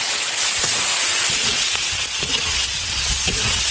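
Cut pork intestines sizzling in hot chilli oil in a wok, a steady hiss. From about two seconds in, a metal spatula knocks and scrapes against the wok as the intestines are stir-fried.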